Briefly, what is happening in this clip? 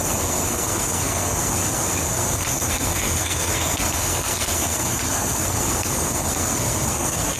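Outdoor backyard ambience: a steady high-pitched insect hum.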